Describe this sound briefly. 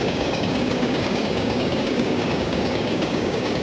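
Container freight train hauled by an EF210 electric locomotive running past at speed, its wheels rumbling and clattering on the rails without a break.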